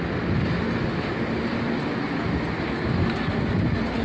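Steady street and traffic noise with a low rumble, picked up on a phone carried along a sidewalk.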